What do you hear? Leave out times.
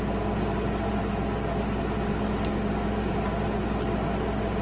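A steady low hum with a few faint, light clicks of a metal pick touching the steel caseback and retaining ring of a Vostok Amphibia watch as the caseback is worked open.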